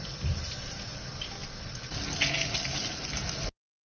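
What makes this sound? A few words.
frying food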